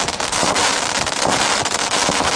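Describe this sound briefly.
Mardi Gras 136-shot firework cake firing in rapid succession.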